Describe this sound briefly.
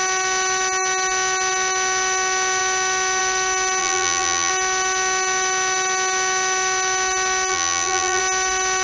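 Steady electrical hum with a set of high, unchanging whining tones over faint hiss: interference on a drain inspection camera's recording.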